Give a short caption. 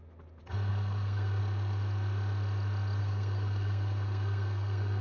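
Electric wood lathe running with a steady motor hum as it spins a pen blank for wet sanding.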